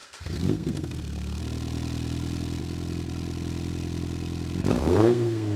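Toyota GR86/Subaru BRZ 2.4-litre flat-four starting through an aftermarket muffled axle-back exhaust: a short flare about half a second in, then a steady idle. Near the end a single quick rev, rising sharply and dropping back to idle.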